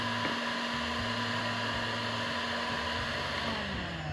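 Electric heat gun running with a steady blowing whir, then winding down near the end, its hum falling in pitch as it dies away.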